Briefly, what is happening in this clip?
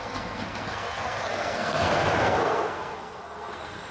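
Freight train wagons rolling over a rail overbridge with a steady low rumble as the tail of the train passes.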